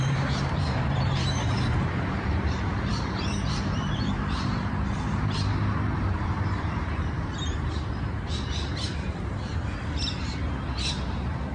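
Birds chirping with short, scattered calls, coming more often in the second half, over a low steady rumble.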